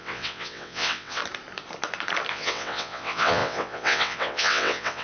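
Plastic meat packaging crinkling in irregular crackles as it is pulled open by hand.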